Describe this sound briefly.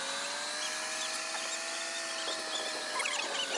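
Heavy diesel engine straining at high revs as a wheel loader pushes a stone-laden truck.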